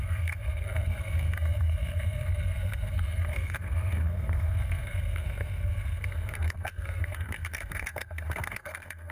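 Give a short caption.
Wind buffeting the microphone of a wing-mounted camera on a hang glider flying low in to land.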